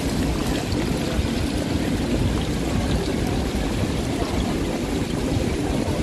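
Steady rain falling on wet paving, an even hiss over a low rumble.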